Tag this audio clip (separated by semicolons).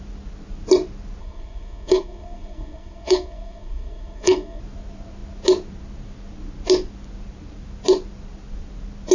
bathroom; drip; drop; faucet; sink; water